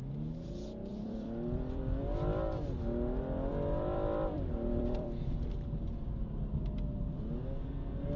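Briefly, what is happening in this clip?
BMW M235i's turbocharged 3.0-litre inline-six heard from inside the cabin, accelerating hard through the gears.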